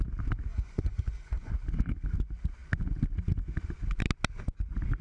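Sportfishing boat under way: wind rumbling on the camera's microphone and water splashing and rushing along the hull, with repeated sharp knocks.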